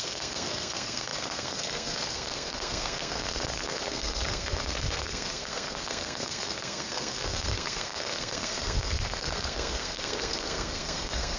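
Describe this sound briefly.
Steady rain pattering on wet paving stones, mixed with water running from a downspout into a brim-full wooden rain barrel and a jet spilling out of the barrel's lower hole onto the paving. A few brief low rumbles come through.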